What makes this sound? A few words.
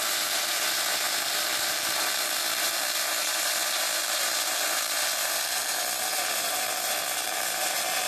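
welder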